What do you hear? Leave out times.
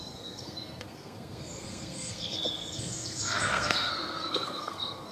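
Small birds chirping and singing over steady outdoor background noise.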